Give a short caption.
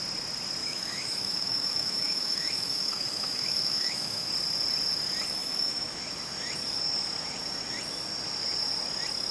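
Insects singing.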